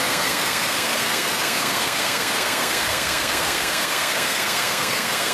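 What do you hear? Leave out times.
Ashgill Force, a tall waterfall falling onto rocks and a pool: a loud, steady rush of falling water, with a few brief low rumbles underneath.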